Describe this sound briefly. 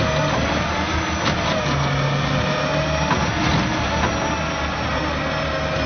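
Autocar ACX garbage truck with a New Way Roto PAC automated side-loader body working at the curb: the engine and hydraulics run with a steady whine while the arm lifts, dumps and sets down a cart.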